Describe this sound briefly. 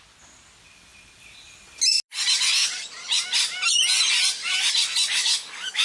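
Parrots calling: a dense burst of high chattering.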